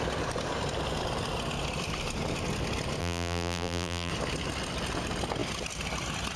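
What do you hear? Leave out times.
Piston aircraft engines running loudly and steadily at taxi power. A B-25 Mitchell bomber taxis close by with its propellers turning.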